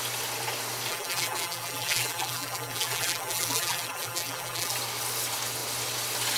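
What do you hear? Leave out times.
Kitchen tap running steadily, its stream splashing over a skein of wet wool yarn being rinsed by hand above a plastic colander in the sink.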